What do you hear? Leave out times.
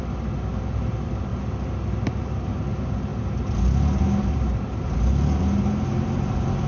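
Car engine running on compressed natural gas from a newly installed CNG conversion kit.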